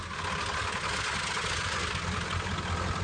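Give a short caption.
1994 Ford F-350's 7.3 L PowerStroke turbo-diesel V8 running straight-piped.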